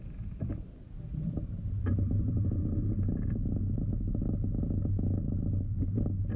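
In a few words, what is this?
trike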